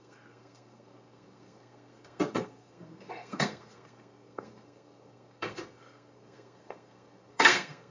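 Metal pots, pans and utensils being handled and set down: a handful of separate sharp clanks and clatters, the loudest about seven and a half seconds in.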